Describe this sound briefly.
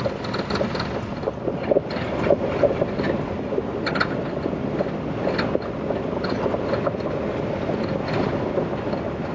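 Vehicle tyres rolling over a gravel road: a steady crunching rumble with frequent small clicks and pops of stones.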